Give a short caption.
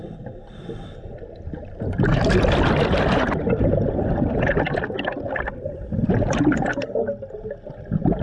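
Scuba diver breathing through a regulator underwater.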